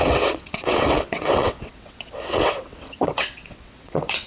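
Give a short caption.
Noodles from a cup of mala jjamppong ramen slurped off chopsticks in a run of short, noisy slurps, with chewing between them.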